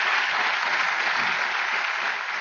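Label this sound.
audience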